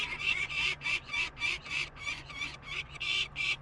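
Peregrine falcon chick, about three weeks old, calling in a rapid run of short, repeated cries, about four a second. This is the noisy protest of a chick being handled for banding.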